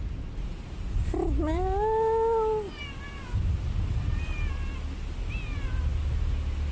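A cat meows once about a second in, a single long drawn-out meow that rises, holds its pitch and falls away.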